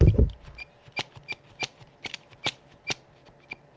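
A thump as the keyboard is lifted, then the G-Lab Keyz Iridium's space bar pressed over and over, a click about every third of a second, with a slight squeak from the space bar's metal stabiliser bar.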